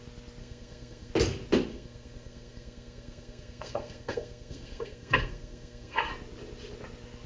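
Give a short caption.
Scattered clunks and knocks as an outboard's lower unit (gearcase) is worked free and lowered off the drive shaft.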